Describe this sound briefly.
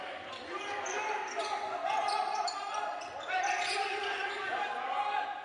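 Basketball bouncing on a hardwood gym floor during a game, with indistinct voices of players and spectators echoing in the large hall.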